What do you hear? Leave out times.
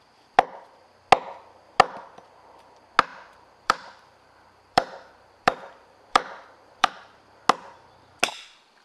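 Wood being chopped by hand with a blade.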